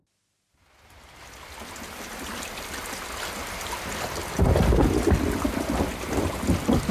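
Rain falling, fading in from silence after about a second and growing steadily, then a loud thunderclap breaks about four and a half seconds in and rumbles on with crackling.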